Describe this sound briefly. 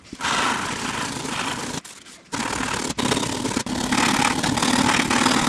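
Blue extruded-polystyrene foam being rough-shaped by hand with a sanding block and rasp: repeated scraping, rubbing strokes in runs, broken by several abrupt short gaps.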